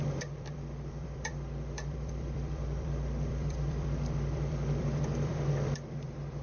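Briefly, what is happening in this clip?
Steady low hum that slowly swells and drops abruptly a few times, with a handful of faint clicks from a steel pick working the pins of a pin-tumbler challenge lock under tension.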